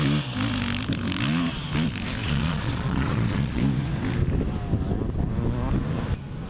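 Enduro dirt bike engine revving hard as the bike races across dirt, its pitch repeatedly rising and dropping with the throttle and gear changes. The engine gets a little quieter about six seconds in.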